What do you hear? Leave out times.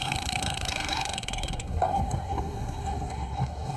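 Bicycle riding along a road, picked up by a GoPro on the bike: steady tyre and road rumble with wind noise, and a higher buzzing that comes and goes several times, plus a few clicks.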